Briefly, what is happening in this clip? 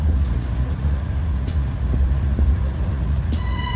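Steady low rumble of a moving vehicle.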